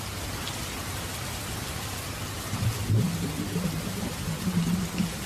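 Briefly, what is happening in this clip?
Heavy rain pouring onto a street and pavement, a dense steady hiss.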